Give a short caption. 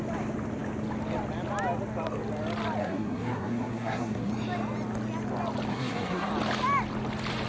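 A steady low engine hum drones on, with faint distant voices over lapping water.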